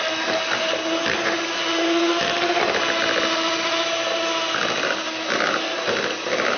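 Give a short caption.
Electric hand mixer running at a steady speed, its two beaters whipping eggs and sugar in a bowl.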